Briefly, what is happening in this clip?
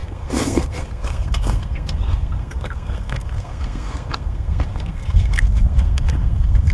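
People eating close to the microphone.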